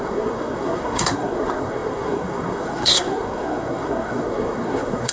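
A few small clicks from the BK Precision 1420 oscilloscope's front-panel knobs and switches being set: a double click about a second in, another about three seconds in, and a sharper one near the end, over a steady background hiss.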